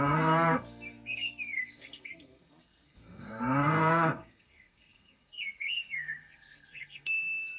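Cow mooing twice, two short calls about three seconds apart, with small birds chirping between and after them.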